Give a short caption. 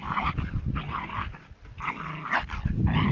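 Black dog barking over and over in short, quick bursts at a cat held up out of its reach.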